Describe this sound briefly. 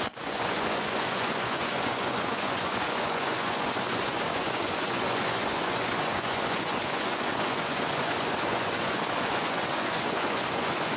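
Heavy rain falling steadily on trees and puddled ground, a dense, even hiss.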